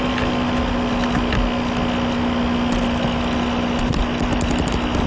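Room noise: a steady low hum under a faint hiss, with a few light clicks early on and a quicker run of small clicks and taps in the second half.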